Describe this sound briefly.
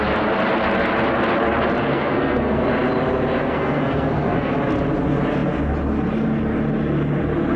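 Fouga Magister jets in formation passing overhead, their Turbomeca Marboré turbojets giving a steady jet roar with a whine that slowly falls in pitch.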